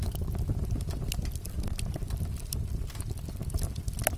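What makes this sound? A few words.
background noise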